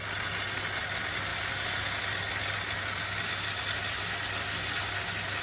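Lathe motor and spindle running steadily with a low hum while emery cloth is held against the spinning aluminium spindle thread protector to polish it.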